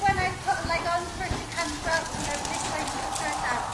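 Pony's hoofbeats on the sand footing of an indoor arena, soft and irregular, with faint talk in the first couple of seconds and a steady electrical-sounding hum coming in about halfway through.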